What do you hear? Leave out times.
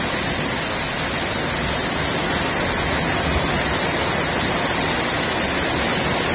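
Heavy rain falling in a steady, even rush.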